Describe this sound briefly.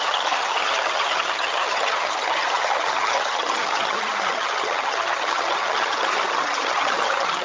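Shallow rocky stream flowing over and between stones: a steady, even rush of water.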